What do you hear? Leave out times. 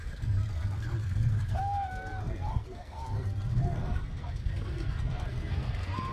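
Indistinct shouts and calls from players and spectators around a football field, many short overlapping voices with no clear words, over a steady low rumble.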